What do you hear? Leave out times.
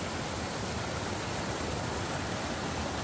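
River water rushing steadily over rocks, a full, even roar with no break.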